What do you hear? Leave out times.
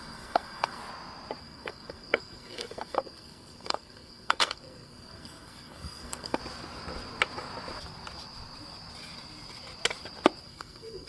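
Wooden parts of a burner stand clicking and knocking as the wooden ring, triangular plate and dowel legs are fitted together by hand, in scattered sharp taps. A steady high chirring of crickets runs underneath.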